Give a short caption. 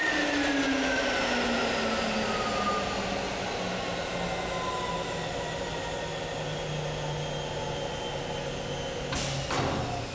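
Vacuum motor of a Visual Packaging USA skin-packaging machine.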